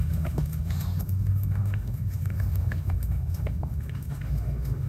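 A toy poodle licking during whelping: quick wet smacking clicks over a steady low rumble.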